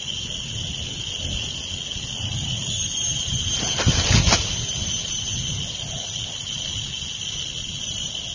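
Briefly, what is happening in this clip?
Steady high-pitched insect drone, typical of crickets or cicadas, held on one pitch. A few short clicks and some low rustling come from hands working budwood and seedlings.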